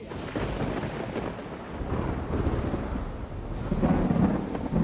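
Thunder rumbling over steady rain, swelling to its loudest about four seconds in.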